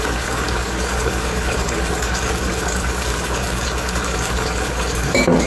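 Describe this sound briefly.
Hot sauce and chopped garlic sizzling steadily in oil in a nonstick frying pan on low heat.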